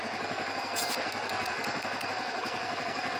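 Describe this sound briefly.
An engine idling steadily throughout.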